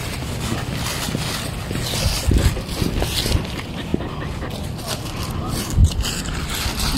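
Footsteps and rustling on a leaf-covered dirt trail, with dogs moving about close to the microphone.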